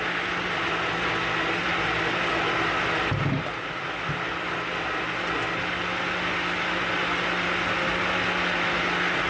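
Countertop electric blender running steadily, puréeing avocado and milk into a smoothie, with a brief knock about three seconds in. The motor cuts off just before the end.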